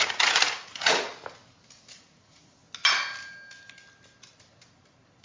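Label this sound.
pet food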